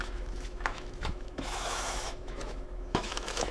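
Plastic crinkling and rustling as a deflated plastic inflatable tube is folded by hand, then a cardboard box is handled and opened, with a few light knocks along the way.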